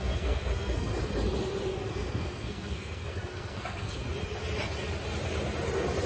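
Coal train's open-top coal cars rolling past, a steady noise of steel wheels running on the rails with faint clicks over the rail joints.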